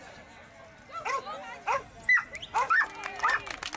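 A dog barking in short excited barks, starting about a second in and coming every half second or so, one a higher yip about halfway.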